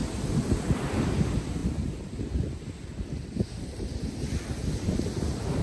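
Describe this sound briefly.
Ocean surf breaking and washing up the beach, with wind buffeting the microphone.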